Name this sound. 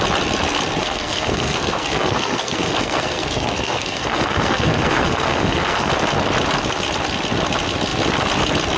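bicycle freehub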